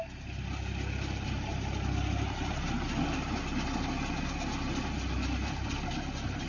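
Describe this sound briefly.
John Deere tractor's diesel engine running steadily as it drives a Bharat round baler through straw stubble.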